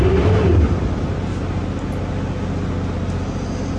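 A tour boat's engine running steadily, heard from the wheelhouse as a low hum, with a brief louder swell in the first second whose pitch rises and then falls.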